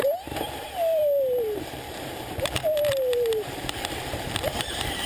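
Plastic sledge scraping and hissing over thin snow and grass as it is towed along. Over it, a toddler's voice gives two long calls, each falling in pitch.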